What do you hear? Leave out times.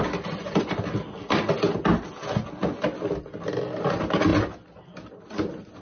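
Border collie tearing and chewing apart a cardboard box: irregular ripping, crunching and scraping of cardboard, in uneven bursts with short pauses.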